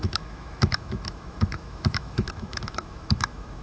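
Keys being tapped in a quick, irregular run of light clicks, a calculation being keyed in.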